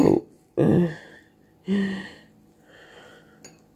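Three short, breathy vocal sounds from a person, about a second apart. A metal fork clicks against the bowl at the start and once more near the end.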